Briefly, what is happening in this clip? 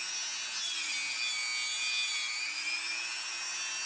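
High-speed rotary tool running with a high whine. The pitch dips each time the tool is pressed into the work and rises again as it is eased off.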